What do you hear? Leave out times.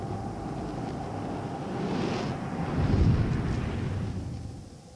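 Film soundtrack of a boxing knockdown.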